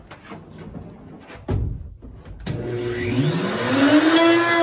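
A few clicks and knocks, then a handheld electric wood router is switched on about two-thirds of the way in. Its motor whine climbs steadily in pitch and loudness as it spins up to cutting speed.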